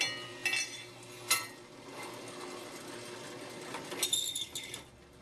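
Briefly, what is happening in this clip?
Drill press motor running steadily while a twist drill bores holes in a metal mounting plate. Sharp metal clanks come several times as the plate is shifted on the cast-iron table.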